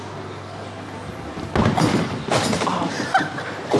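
Bowling balls released together and thudding onto the lane: two heavy thuds a little under two seconds in, close together, followed by more irregular knocks as the balls roll off.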